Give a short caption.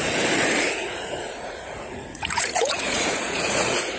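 Shallow water sloshing and lapping, swelling and fading a few times.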